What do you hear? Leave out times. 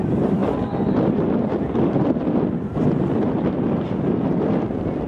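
Wind buffeting the microphone.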